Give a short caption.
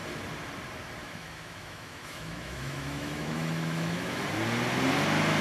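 2014 Ford Mustang engine, fitted with an aftermarket cold air intake, free-revved with the hood open: about four revs that climb and fall back.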